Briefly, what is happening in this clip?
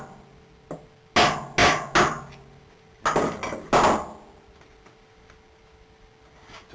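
Hammer blows on the metal drive leg housing, about eleven sharp strikes in three quick groups, with a ringing tone lingering between them: knocking the unbolted housing to free the top of the Gemini 105Mc's drive leg from the bottom.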